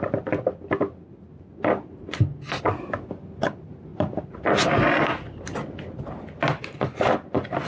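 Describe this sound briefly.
Irregular light clicks and taps of a soldering iron tip and a small circuit board being handled on a wooden tabletop while a surface-mount chip's pins are soldered.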